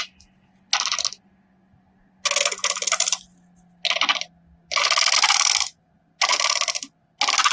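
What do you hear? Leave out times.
Northern white-faced owl giving its rasping, rolling 'kyurururu' grumbling call: a string of short calls.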